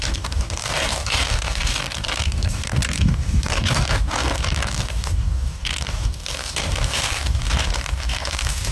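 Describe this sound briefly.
Boiled snail shells clicking and rattling against a woven bamboo tray and a chopstick as they are lifted from the pot and handled, with dense, irregular crackling and rustling throughout.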